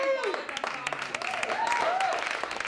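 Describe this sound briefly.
Audience clapping and cheering.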